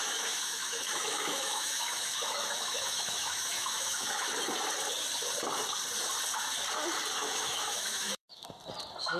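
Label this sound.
water tap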